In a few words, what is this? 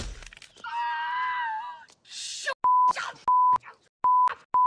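censor beep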